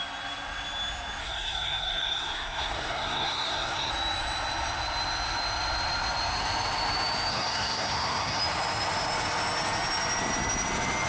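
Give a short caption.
Gas turbine engine spooling up: a high whine rising steadily in pitch over a rush of air, growing louder.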